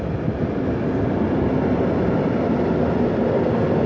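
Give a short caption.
Freight train of tank wagons rolling past at close range.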